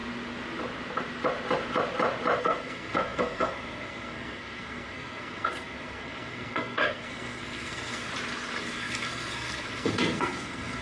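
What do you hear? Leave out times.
Whole tilapia frying in oil in a pan, a steady sizzle, with a spatula knocking and clinking against the pan and wire rack.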